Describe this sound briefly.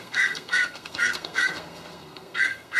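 Greater green leafbird (cucak ijo) calling in 'ngekek' style.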